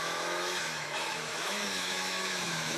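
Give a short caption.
A slalom race car's engine revving hard, its pitch climbing and falling again and again as it accelerates and backs off between cone gates.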